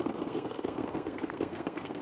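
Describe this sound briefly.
Hundreds of glass marbles rolling down a long chute and clattering into a plastic tub in a continuous stream, with a steady rumble under the clicking.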